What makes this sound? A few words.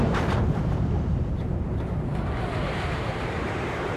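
rumble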